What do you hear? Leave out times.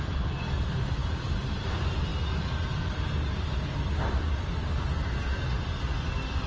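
Freight train of autorack cars rolling past close by: a steady, loud rumble of steel wheels on the rails.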